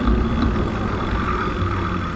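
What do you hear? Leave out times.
Wind buffeting the microphone of a bicycle-mounted camera, with the rumble of knobby bicycle tyres rolling on asphalt.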